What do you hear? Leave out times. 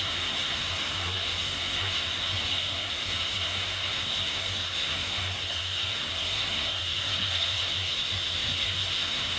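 Steady rush of airflow over a camera mounted on the tail of a PIK-20 sailplane in gliding flight: an even high hiss over a low drone.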